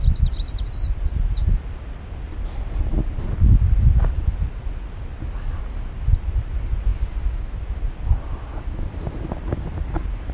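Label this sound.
bird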